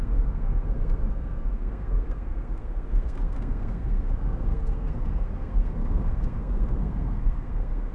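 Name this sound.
insects, car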